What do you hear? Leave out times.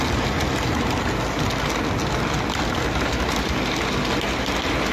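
HO-scale model coal train rolling past: a steady rumble of metal wheels on the track, with a continual patter of small clicks as the hopper cars' wheels cross rail joints and the diamond crossing.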